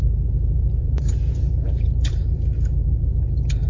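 Drinking from a plastic bottle: a few soft gulping and swallowing clicks over the steady low rumble of a car running.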